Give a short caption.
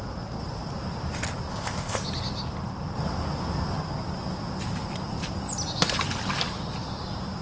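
Bayou-side ambience: a steady high insect buzz over a low background rumble.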